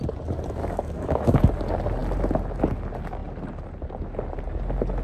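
Jeep Wrangler Rubicon driving past on a gravel track: the engine's low running under the crunch of tyres over loose stones, with many small stone clicks and pops, loudest a little over a second in.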